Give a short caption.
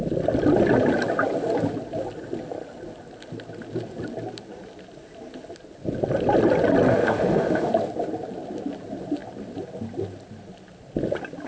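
Scuba diver's exhaled breath bubbling out of the regulator, heard underwater.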